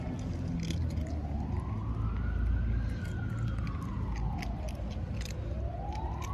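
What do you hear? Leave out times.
Cats crunching dry kibble, a scatter of short sharp crunches, over a low rumble. Behind it an emergency-vehicle siren wails slowly up and down, about four rises and falls.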